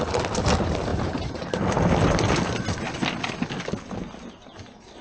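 Electric hub-motor ATV rolling over a rocky dirt track, its tyres crunching and knocking on stones with no engine sound, fading away near the end.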